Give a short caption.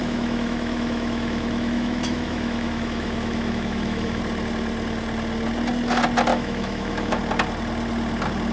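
Excavator running steadily with a low hum, with occasional sharp knocks and clanks.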